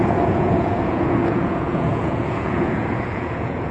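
Traffic on the highway bridge overhead: a steady rush of tyre and engine noise, loud at first and slowly fading.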